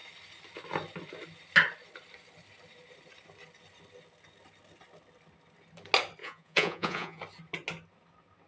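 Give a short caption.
Steady hiss from a stainless steel pot boiling on a gas stove, with a metal spoon clinking against the pot as it is stirred.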